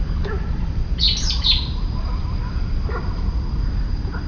birds sound, frogs chirping, in the woods
Puli Township, 華龍巷164號, 20 April 2016